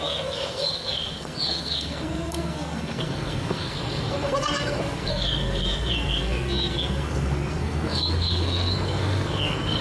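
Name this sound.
bleating animal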